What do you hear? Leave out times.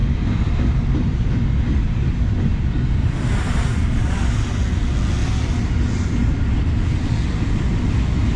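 BNSF freight train running on the rails: a steady, loud, low rumble of wheels and cars.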